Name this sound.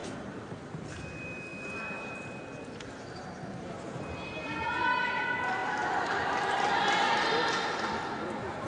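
voices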